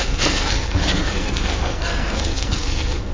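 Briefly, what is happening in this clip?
Plastic packaging crinkling and rustling in the hands as a parcel is unwrapped, in irregular scrunches.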